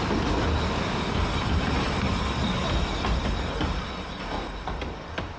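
Narrow-gauge open passenger cars rolling past, their wheels rumbling on the track with scattered clicks over the rail joints. The sound fades over the last couple of seconds as the cars move away.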